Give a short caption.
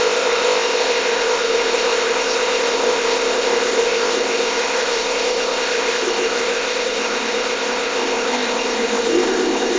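Metal lathe running steadily with a constant hum while a hand file is worked against the spinning white plastic workpiece.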